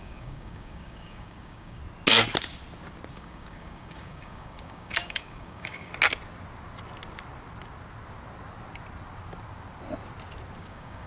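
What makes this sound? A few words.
air rifle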